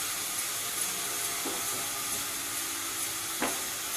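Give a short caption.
Sawmill band saw running and cutting teak logs, a steady loud hiss with faint shifting tones that grows gradually quieter.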